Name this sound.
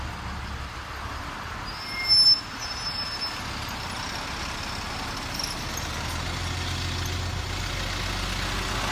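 bus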